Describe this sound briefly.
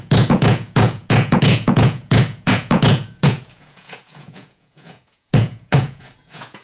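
Hammer blows on a wooden ceiling joist, fastening electrical cable with staples.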